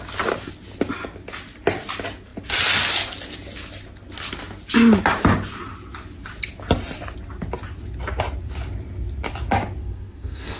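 Handling noises from a cardboard smartphone box and its wrapping: a short rustle about three seconds in, a sharp knock about five seconds in as the box is set down on the table, and a few lighter knocks after.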